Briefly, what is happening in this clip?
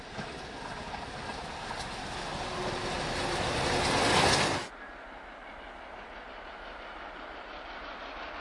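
A steam locomotive approaching at speed, its noise growing louder until it cuts off suddenly.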